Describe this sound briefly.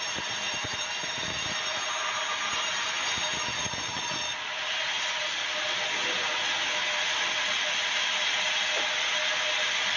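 Sawmill band saw cutting lengthwise through a dry, very hard bengkirai (yellow balau) log: a steady whine with several high tones over the grinding of the blade in the wood.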